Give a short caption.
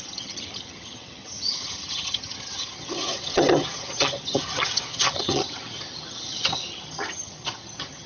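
Hands working grated coconut in an earthenware pot. The coconut is tipped in, a stream of water is poured over it, and clay bowls knock now and then.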